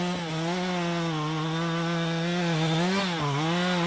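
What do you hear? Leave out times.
Two-stroke chainsaw running at high revs while cutting into the base of a large tree, its engine note dipping and recovering again and again as it cuts.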